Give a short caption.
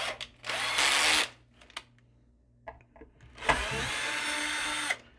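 Drill/driver with a Phillips bit backing a screw out of a speaker's rear terminal plate.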